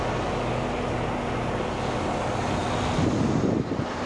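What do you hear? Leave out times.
Semi truck's diesel engine idling steadily.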